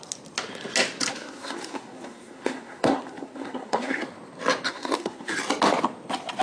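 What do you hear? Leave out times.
Plastic shrink wrap on a cardboard kit box being cut and pulled off, giving a run of irregular sharp crackles and rasps.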